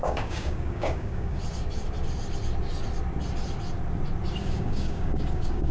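Whiteboard marker writing on a whiteboard: a run of short, scratchy strokes starting about one and a half seconds in, over a steady low hum. Three short thuds come about a second apart before the writing starts.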